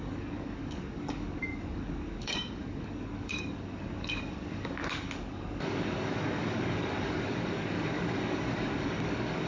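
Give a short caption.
Ceramic bowls and plates, and utensils, knocking and clinking on a kitchen counter as food is handled, in a string of sharp clicks.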